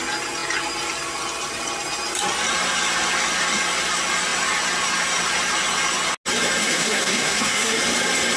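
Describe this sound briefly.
KitchenAid Classic Plus stand mixer running at medium-high speed, its wire whisk beating egg yolks and sugar in a stainless steel bowl. A steady motor whine with the whisk rattling, growing louder in a few steps, with several sudden short breaks.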